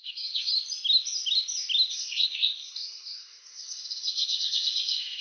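Songbird chirping: after about half a second of silence, a string of short, high, quickly falling chirps, about two or three a second, then a fast trill over the last two seconds.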